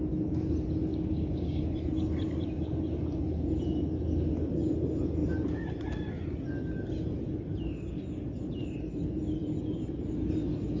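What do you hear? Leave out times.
Birds calling outdoors over a steady low rumble.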